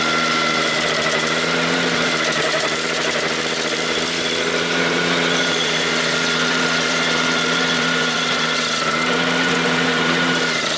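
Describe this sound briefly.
Ventrac 4520Z tractor engine running steadily under load while its KC180 stump grinder cutter wheel chews into a tree stump, with a hiss of grinding over the engine note. The engine note sags briefly several times as the wheel bites into the wood.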